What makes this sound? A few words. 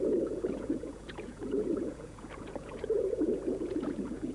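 water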